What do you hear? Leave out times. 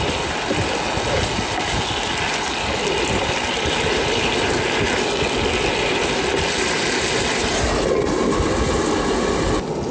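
Chicken pieces sizzling in a non-stick frying pan as a soy-based sauce bubbles and cooks down to a glaze: a steady frying hiss, with a few light knocks of the spatula against the pan.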